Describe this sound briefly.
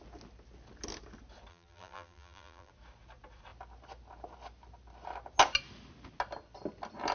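Small metal clinks, taps and scrapes of bolts, washers and a steel mounting bracket being handled and threaded in by hand against a truck's rocker panel.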